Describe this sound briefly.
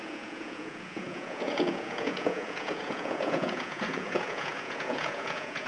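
HO-scale model trains running on the layout's track.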